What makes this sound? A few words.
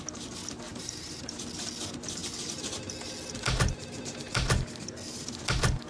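thump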